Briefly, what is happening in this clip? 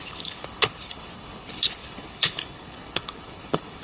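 Axe chopping into a log.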